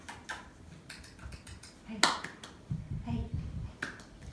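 A person snapping fingers and clapping to call a puppy: a quick string of sharp snaps, the loudest a little over two seconds in, and one more near the end.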